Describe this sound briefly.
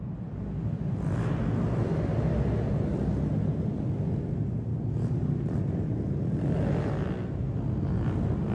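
Mini bike engines running and revving as riders pass doing wheelies, with car traffic.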